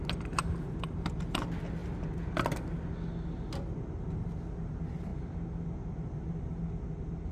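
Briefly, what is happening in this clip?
Metal tools and clutch parts clinking and scraping at irregular intervals as a tractor clutch is assembled, over a steady low hum.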